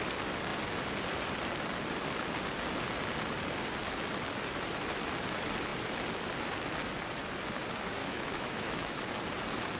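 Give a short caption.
Heavy rain falling steadily, an even hiss.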